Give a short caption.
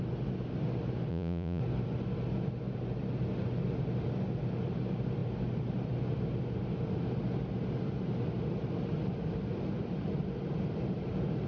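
Steady cabin drone of a McDonnell Douglas MD-88 airliner in flight: its rear-mounted Pratt & Whitney JT8D turbofans humming low under a constant rush of airflow, heard from a seat over the wing.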